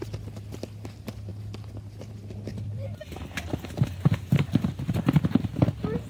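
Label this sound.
footsteps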